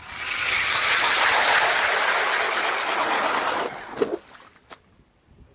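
StrikeMaster Lithium 40-volt battery-powered ice auger drilling through about 10 inches of lake ice: a steady noisy grinding for about four seconds, then it stops. A short knock follows soon after.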